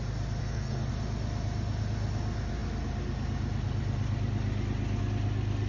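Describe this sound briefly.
Diesel engine of a GE P32AC-DM passenger locomotive running under power as its train moves past, a steady low hum with overtones.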